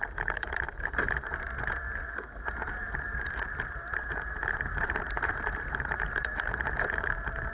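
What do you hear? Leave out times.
Wind rushing over the camera's microphone and tyre and road noise from a bicycle ride on asphalt, growing louder as the ride goes on.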